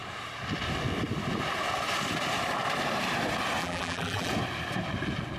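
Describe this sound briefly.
Holden Colorado ute's engine revving as it drives through muddy puddles, with water and mud splashing and wind buffeting the microphone.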